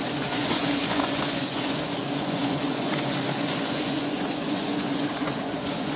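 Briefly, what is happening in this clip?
Steady buzzing hum of a large colony of honey bees on an open hanging comb, with scattered faint ticks.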